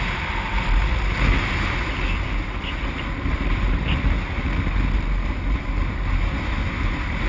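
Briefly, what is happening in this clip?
Wind rushing over the microphone of a GoPro on a paraglider in flight.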